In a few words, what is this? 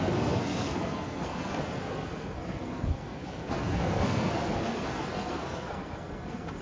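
sea waves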